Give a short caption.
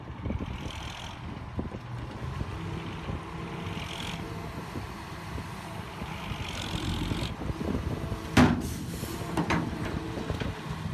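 Heavy diesel engines running steadily as a tipper truck's raised bed dumps soil and rock, with an excavator working alongside.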